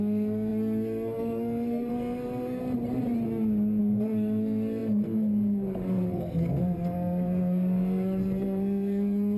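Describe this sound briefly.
Honda Civic Type-R rally car's four-cylinder engine heard inside the cabin, driven hard.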